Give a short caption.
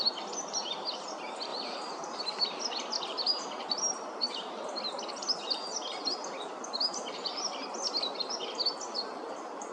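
Yellow-throated bunting singing: short, high twittering phrases repeated again and again with brief pauses, over a steady background rush.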